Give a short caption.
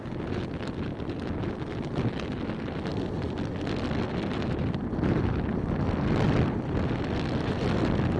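Wind buffeting the microphone of a helmet camera on a moving motorcycle.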